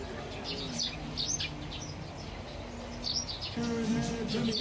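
Green parakeet giving short, high chirps, several in quick clusters, over low steady tones that grow louder near the end.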